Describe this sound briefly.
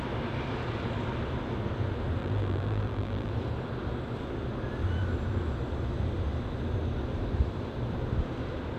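Volvo FH13 540 wood chip truck's 13-litre straight-six diesel running steadily, with a deep rumble, as the truck drives past pulling its chip trailer.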